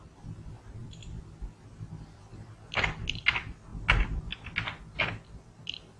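Computer keyboard keys tapped in a quick run of about seven keystrokes, starting about three seconds in, as a short word is typed; a faint mouse click comes before them.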